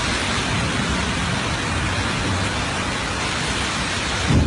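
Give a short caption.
Storm wind and driving rain: a dense, steady rushing noise.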